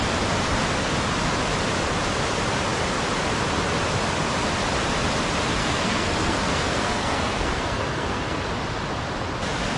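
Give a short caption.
Fast river rapids rushing in a steady, loud roar of whitewater.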